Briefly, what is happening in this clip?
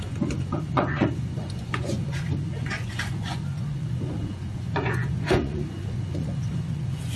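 Scattered small plastic clicks and taps as a reagent-bottle screw cap with pump tubing is handled and fitted, over a steady low hum.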